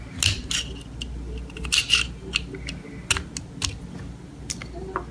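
Steel parts of a Zastava M70A pistol clicking and scraping as they are worked by hand and screwdriver during disassembly: a string of irregular sharp clicks, the loudest about half a second and one and a half seconds in.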